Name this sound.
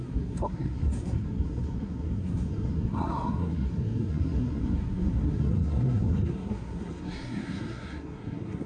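breathing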